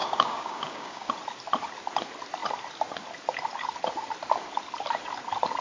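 Grain spirit (Doppelkorn) glugging out of the neck of a glass bottle into a glass jar. The glugs come faster and closer together near the end.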